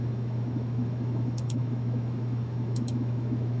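Computer mouse clicked twice, about 1.4 s apart; each click is a quick double tick of press and release. A steady low hum runs underneath.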